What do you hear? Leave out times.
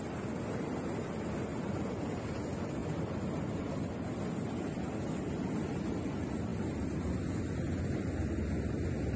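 Malkit combine harvester running steadily under load, its engine and threshing machinery making a loud, continuous dense noise as it threshes dry okra plants.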